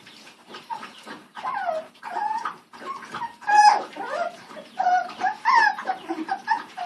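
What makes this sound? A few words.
puppy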